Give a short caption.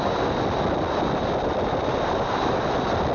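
Freefall wind buffeting a skydiver's helmet-mounted camera microphone: a loud, steady rush with a thin high whistle held over it.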